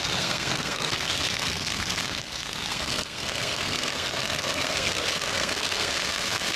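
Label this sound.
rain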